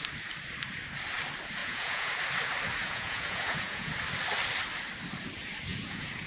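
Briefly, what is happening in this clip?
Bow wave of a classic sailing yacht under sail, water rushing and splashing along the hull, with wind buffeting the microphone.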